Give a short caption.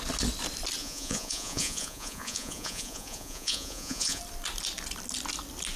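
Two people eating roti with palak paneer by hand: chewing, mouth clicks and roti being torn.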